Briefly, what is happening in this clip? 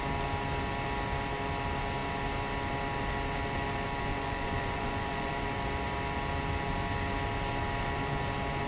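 Steady electrical hum with a stack of fixed whining tones over a bed of hiss, unchanging throughout.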